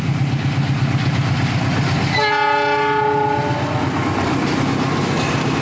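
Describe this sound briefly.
Diesel-electric locomotive hauling a departing passenger train, its engine hum growing steadily louder as it approaches.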